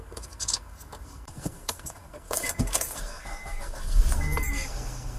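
Car keys jingling and clicking, then the Honda Ridgeline's dashboard chime beeping four times about a second apart as the ignition is switched on. A low rumble comes in over the last second and a half.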